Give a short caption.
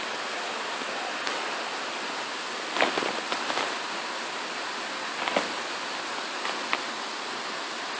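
Heavy rain pouring down steadily, heard through an open screened window: a dense even hiss with sharper drips and splats breaking through at irregular moments.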